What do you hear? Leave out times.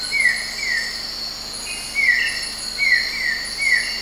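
Night chorus of insects: a steady high-pitched drone.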